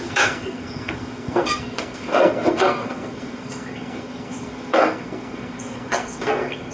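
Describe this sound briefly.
Irregular clatter and knocks, about eight in all, of a length of crown molding being handled and set against the table and fence of a compound sliding miter saw.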